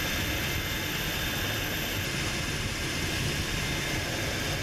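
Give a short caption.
Cabin noise of an EH101 Merlin helicopter hovering with its door open: the rotor and turbines run steadily as a loud rumble under a steady high whine.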